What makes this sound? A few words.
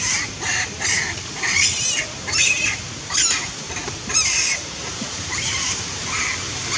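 monkey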